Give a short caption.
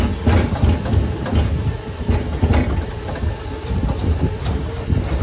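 Boardwalk tram car rolling along wooden planks: a steady, loud rumble with uneven clatter from its wheels over the boards, and a few sharper knocks.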